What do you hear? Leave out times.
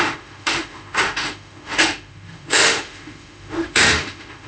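Extruded-aluminium LED wraparound light fixture being handled, turned over and set against the tables: a string of irregular knocks and clunks, about ten in all.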